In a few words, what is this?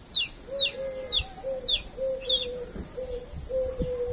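chickens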